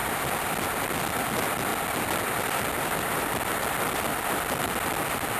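Steady rushing noise of a Raketa hydrofoil under way, heard from on board: engine, water and wind blended into one even roar with no distinct tones.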